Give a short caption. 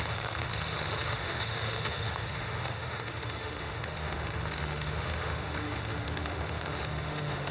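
Rain falling steadily, with scattered drops ticking on wet surfaces, over a low steady rumble.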